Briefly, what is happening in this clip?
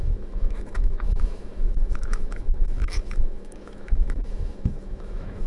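Hands forcing a stiff rubber model-truck tyre over its plastic wheel rim: irregular rubbing and scraping of rubber against the rim, with a few sharp clicks.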